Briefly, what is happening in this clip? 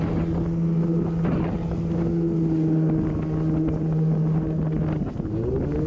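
Outboard motor of a fast-moving inflatable boat running at speed, a steady drone under wind buffeting and water spray.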